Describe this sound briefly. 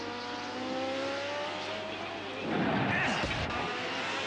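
Racing sidecar outfits' engines running at high revs on the circuit, pitch holding high and rising slightly.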